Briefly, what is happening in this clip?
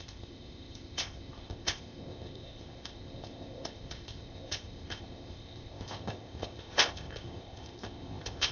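Wood fire crackling in a stove, with sparse, irregular sharp pops and snaps.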